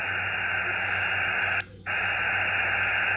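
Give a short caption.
Xiegu X6100 HF transceiver's speaker giving steady receiver hiss in LSB, with no high treble and a low hum under it, while the receiver is tuned up the 80-metre band.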